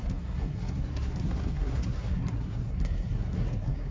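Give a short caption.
A car driving over a rough, muddy dirt track, heard from inside the cabin: the engine and road noise make a steady low drone, with many small knocks and rattles from the body and suspension over the bumps.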